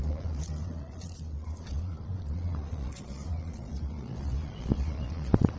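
Low, steady rumble and faint hiss of an outdoor phone recording with handling noise, broken about four and a half seconds in by four short sharp taps, the plastic ruler knocking against the table or the watermelon as it is measured.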